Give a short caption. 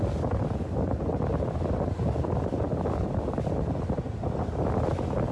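Wind buffeting the microphone on a moving small boat, rising and falling in gusts, over water rushing and splashing in the boat's wake. A low, steady hum of the boat's motor runs underneath.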